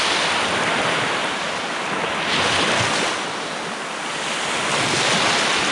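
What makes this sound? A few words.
ocean waves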